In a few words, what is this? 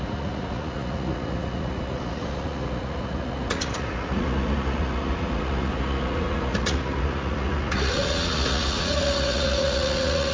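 forklift hydraulics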